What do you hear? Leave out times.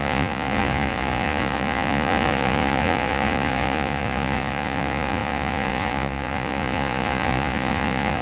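Jet engines of landing Boeing 737-800 airliners, CFM56-7B turbofans, running steadily with a constant whine over the engine noise.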